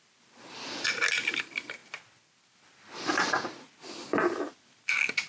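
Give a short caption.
Stanley No. 1 hand plane being put back together by hand: its small cast-iron and steel parts click and clink against each other in a few short bursts.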